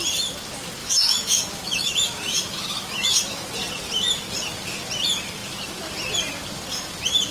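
Many aviary birds chirping: short, high chirps and whistled notes that overlap in quick succession.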